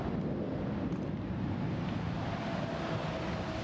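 Loud steady outdoor rumble: wind buffeting the microphone over the noise of lorries nearby, with a faint steady tone in the second half.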